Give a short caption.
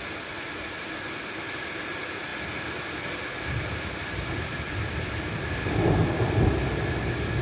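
Rolling thunder.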